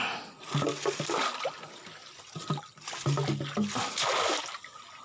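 Water sloshing and splashing in several bursts as a wire-mesh fish trap is pushed down and settled into a shallow stream, the loudest about half a second, a second and four seconds in.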